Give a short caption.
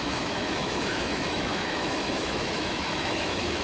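Freight train cars rolling past close by: tank cars, gondolas and autoracks, their steel wheels running on the rails with a loud, steady noise that never lets up.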